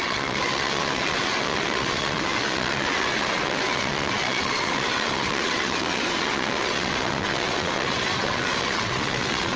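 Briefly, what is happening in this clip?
Empty coal train's cars rolling past close by: a loud, steady clatter and rumble of steel wheels on the rails, with a thin steady tone running through it.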